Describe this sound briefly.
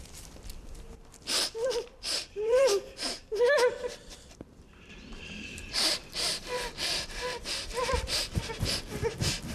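A woman gagged with tape whimpering and breathing sharply through her nose.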